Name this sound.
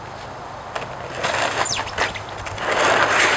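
sled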